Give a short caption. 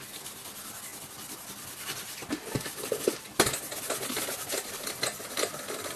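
Abrasive scouring pad scrubbing the bottom and sides of a stainless steel pot in uneven rasping strokes, working off grease and burnt-on deposits softened by a degreaser spray. A few sharp knocks come as the pot is turned.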